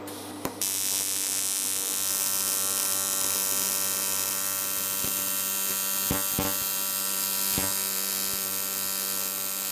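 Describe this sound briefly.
AC TIG arc from an R-Tech 261 inverter welder tacking a cracked aluminium casting.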